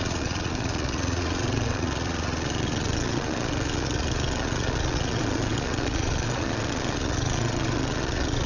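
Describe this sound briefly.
Yard Machines 8 hp two-stage snowblower engine starting on full choke and running steadily, with no hunting, its carburetor freshly cleaned.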